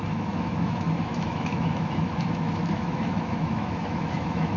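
Steady low rumbling noise from the stovetop while chicken is stir-fried in a pan, with a few faint light clicks of a utensil between about one and two and a half seconds in.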